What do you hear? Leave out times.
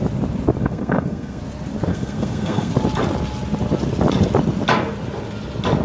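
Wind buffeting the microphone over a steady low engine rumble from a ferry or vehicle, with a few sharp clanks.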